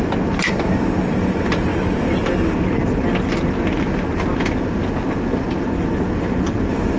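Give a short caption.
Cabin noise aboard an Embraer ERJ145 rolling on the ground: a steady hum from its rear-mounted turbofan engines, with scattered light knocks and rattles as the wheels run over the pavement.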